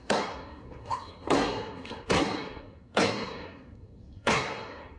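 Baton blows on the hard plastic back protector of a riot-control armour suit: six sharp whacks about a second apart, the second one lighter, each with a short ringing decay.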